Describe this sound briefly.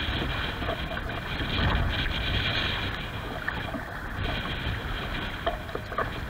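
Choppy lake water lapping and splashing against a kayak hull, with wind rumbling on the microphone.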